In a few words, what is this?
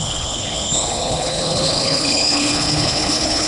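RC helicopter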